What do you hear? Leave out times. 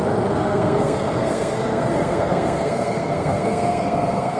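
E6 series Komachi shinkansen pulling out of the platform: a steady rush of wheel and running noise, with the traction motors' whine rising slowly in pitch as it gathers speed.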